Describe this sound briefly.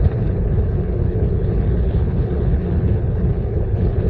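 Steady wind and road rumble from riding a bicycle, with a few brief clicks or rattles along the way.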